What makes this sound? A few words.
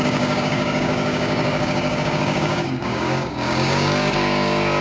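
truck engine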